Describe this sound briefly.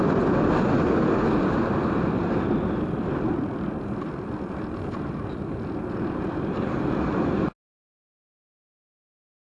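Airflow rushing over an RC glider's onboard camera as the glider flies with its electric motor off. The steady rush swells and fades a few times.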